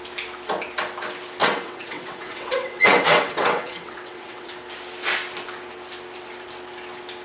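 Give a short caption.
Irregular clicks, knocks and clatter of hands working on the garden tractor's seat-pan area.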